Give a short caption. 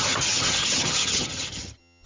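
Sandpaper rubbed by hand along a painted wooden molding, a rough hissing scrape in strokes. It is 320 grit, smoothing out deeper 220-grit scratches before primer and paint.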